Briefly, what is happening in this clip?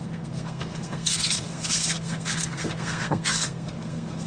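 A knife scraping and catching on a hard yellow onion as it is peeled, with the dry papery skin crackling and rustling as it comes away, in irregular short scratches. A steady low hum runs underneath.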